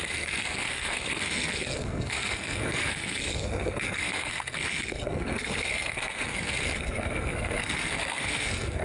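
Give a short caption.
Sea water rushing and splashing around a camera held at the side of a moving boat.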